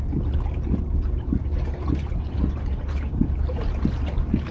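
Distant fireworks, heard but not seen: a string of short, muffled thuds, two or three a second, over a steady low rumble.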